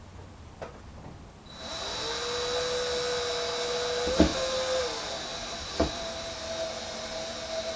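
Cordless drill/driver running steadily, backing screws out of a ceiling panel. It starts about two seconds in, its whine moves to a higher note about halfway through, and a few sharp clicks stand out.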